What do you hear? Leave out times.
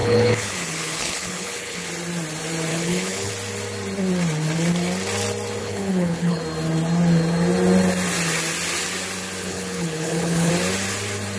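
Bissell Helix Turbo upright vacuum cleaner running on carpet.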